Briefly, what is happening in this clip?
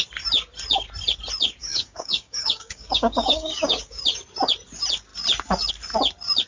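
Chickens.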